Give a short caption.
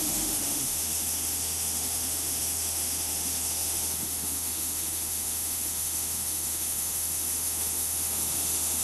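Preet 849 combine harvester running steadily while its unloading auger pours tur grain onto a tarp: a constant engine hum under the continuous hiss of falling grain.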